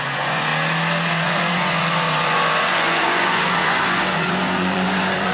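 Opel Frontera SUV engine held at full throttle as it drives up a muddy trail, one steady high-revving note whose pitch creeps slowly upward. The vehicle passes close by about two thirds of the way through.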